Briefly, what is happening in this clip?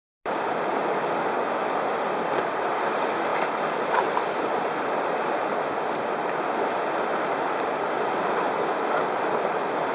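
River rapid rushing steadily, a whitewater wave pouring over rocks.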